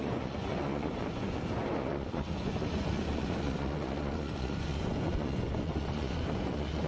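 Wind buffeting the microphone of a moving motor scooter, a steady low rush with road and engine noise underneath.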